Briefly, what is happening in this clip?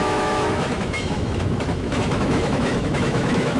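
VIA Rail LRC passenger coaches passing close at speed: a loud rush of wheels and air with sharp clicks as the wheels cross rail joints.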